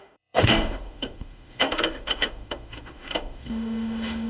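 A cable's plastic plug being pushed into the back of a trackball: a loud knock, then a run of small irregular clicks and taps. About three and a half seconds in, a steady low hum starts and runs under the last few clicks.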